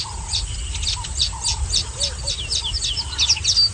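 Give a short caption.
Night ambience at a bush waterhole: small animals call over a steady high hiss and a low rumble.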